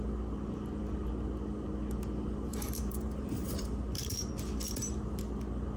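Small pieces of costume jewelry clinking lightly as they are handled, with a few brief metallic clicks in the second half, over a faint steady hum.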